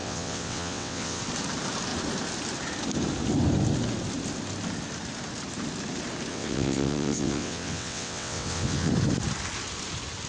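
Heavy shower of hail and snow falling steadily, a dense hiss of stones landing on cars and the street, with three low rumbles of thunder swelling up about three, six and a half, and nine seconds in.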